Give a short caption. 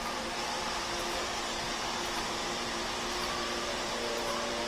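Food-production encrusting (filling and wrapping) machines running steadily: an even mechanical rush with a constant motor hum under it.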